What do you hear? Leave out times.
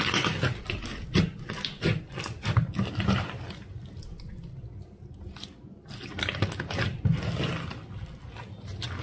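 Clear slime being squished and stretched by hand, giving bursts of sticky crackling and popping clicks with a few short pauses.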